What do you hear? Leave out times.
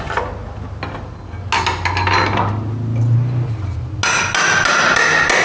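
Steel hammer striking a bolt and iron fitting on a wooden wagon tongue.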